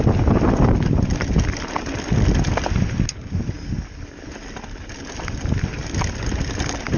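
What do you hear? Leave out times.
Mountain bike rolling down a rocky gravel trail: tyres rumbling over loose stones with frequent clicks and rattles from the bike over the bumps, and wind buffeting the camera microphone.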